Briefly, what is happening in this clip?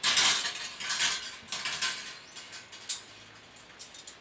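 Heavy-gauge wire oven rack being taken apart: the metal shelves and frame rattle and clink against each other as they are handled and folded.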